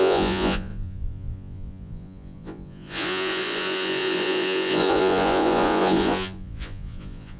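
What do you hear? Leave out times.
Cordless drill with a center drill bit boring holes in a steel ammo can.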